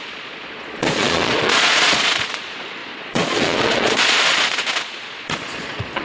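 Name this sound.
fireworks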